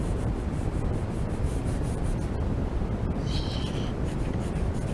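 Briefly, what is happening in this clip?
Red coloured pencil rubbing on paper in steady shading strokes.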